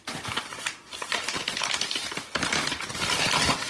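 Brown kraft paper wrapping crinkling and rustling in irregular crackles as hands open it around a candle. It is quiet for about the first second, then busier.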